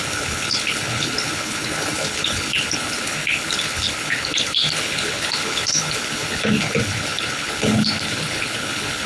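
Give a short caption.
Tuna fritters shallow-frying in hot oil.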